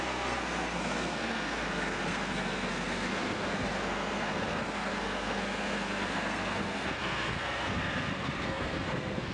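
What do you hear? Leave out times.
Massey Ferguson 375 tractor's four-cylinder diesel engine running steadily while the tractor pulls a hitched implement through dry soil.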